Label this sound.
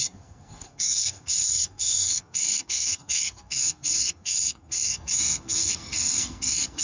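spray can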